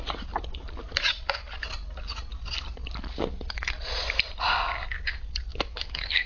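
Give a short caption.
Close-miked eating sounds of spicy beef bone marrow: a metal spoon scraping marrow out of the bone.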